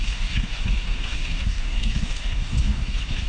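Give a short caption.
Sea water sloshing and splashing as a fishing net is hauled up against the side of a small boat, with irregular low knocks and a steady low rumble.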